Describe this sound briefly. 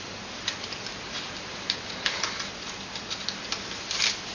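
Light rustles and small clicks of paper sliceform pieces being slotted and woven together by hand.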